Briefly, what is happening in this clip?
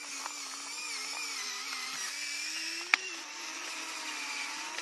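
Electric motors of a Huina radio-controlled toy excavator whining as it works its arm and bucket, the pitch stepping up and down as different functions start and stop.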